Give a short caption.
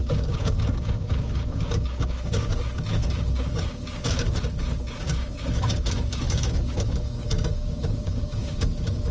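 Clicks and rattles of a drain cable.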